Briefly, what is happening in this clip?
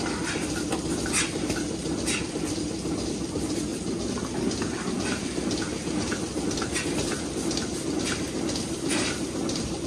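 Milking parlour machinery running: a steady mechanical drone from the milking vacuum system, with a few short sharp hisses of air as milking clusters are put on the cows.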